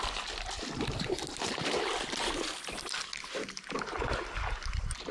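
Water splashing and sloshing in irregular bursts, with scattered sharp clicks and knocks.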